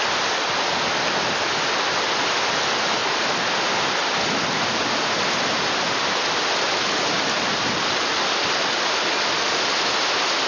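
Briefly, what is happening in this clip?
Whitewater rapids rushing over rock, a steady, loud rush of falling water.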